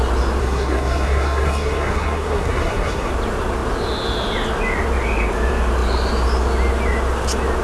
opencast / Tagebau Hambach, Niederzier, Germany - humming tree
at the edge of opencast Tagebau Hambach, near village Niederzier, bees in a hazelnut tree, distant traffic
(Sony PCM D50)
2 July 2013, ~20:00